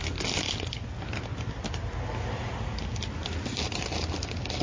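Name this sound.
plastic packaging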